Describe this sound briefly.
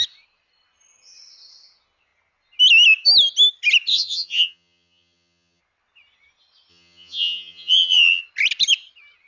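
Grey-winged blackbird singing.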